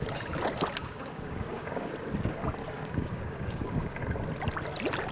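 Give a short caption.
Choppy lake water lapping against a boat's hull, with wind on the microphone.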